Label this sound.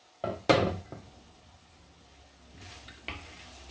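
stirring pot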